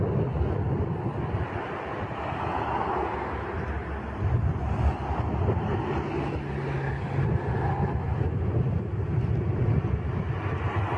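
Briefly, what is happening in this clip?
Twin-engine jet airliner at takeoff power.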